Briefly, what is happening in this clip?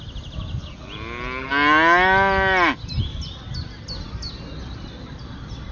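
A run of animal calls cut together: an elephant calling, a puppy's short yips.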